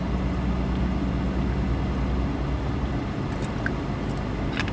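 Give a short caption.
A man drinking soda from a plastic bottle over a steady low hum inside a car.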